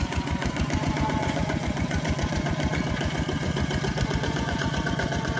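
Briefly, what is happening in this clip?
Two-wheel walking tractor's single-cylinder diesel engine chugging steadily under load as it pulls a plough through wet soil.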